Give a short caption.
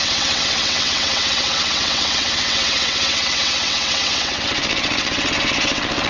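Homemade engine-driven circular saw bench running while its blade rips lengthwise through a coconut log.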